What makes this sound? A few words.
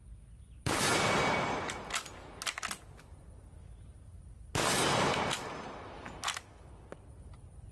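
rifle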